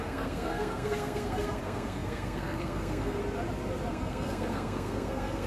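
Crowd of waiting passengers talking over the steady low hum of a large diesel bus idling at the platform.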